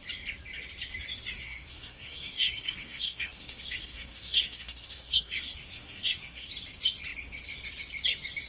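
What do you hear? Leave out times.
Wild birds chirping and calling in the background: many short, high calls repeating throughout.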